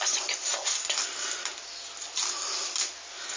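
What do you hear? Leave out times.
Knife cutting along a red snapper's rib bones toward the spine: several short scrapes and clicks over a steady background hiss.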